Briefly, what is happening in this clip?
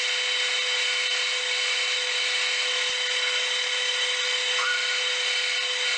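Metal lathe running at speed, its spindle and drive giving a steady whine of several held tones. It cuts off sharply a few times.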